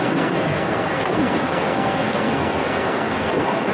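Steady street noise of idling motorcade SUVs and traffic, with two sharp thuds, one about a second in and one about three and a half seconds in, from SUV doors being shut.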